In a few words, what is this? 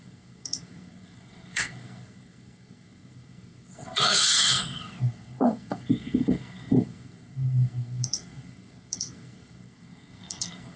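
computer mouse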